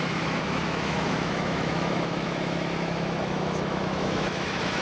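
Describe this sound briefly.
Airbus A320-232 jet airliner with IAE V2500 turbofans, heard loud and steady as it touches down and rolls out along the runway, with a low hum running under the engine noise.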